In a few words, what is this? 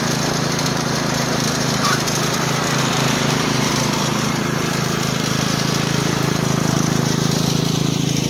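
riding mower engine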